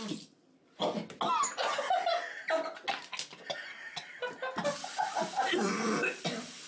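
A person coughing hard in repeated, irregular fits, choking on a mouthful of dry ground cinnamon.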